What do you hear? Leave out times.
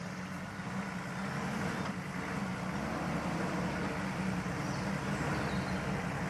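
4x4 engine running steadily at low revs as a Jeep CJ crawls over steep, rough ground.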